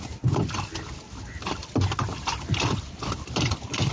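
Water splashing and sloshing at a small boat as a wet fishing net is hauled hand over hand out of the lake, in irregular splashes, the loudest about half a second in and about two seconds in.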